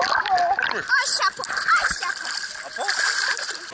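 Seawater splashing and sloshing right at a camera as it breaks the surface. The splashes are loudest and most broken up in the first two seconds, then settle.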